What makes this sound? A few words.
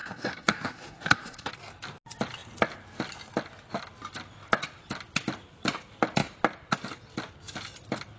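mortar and pestle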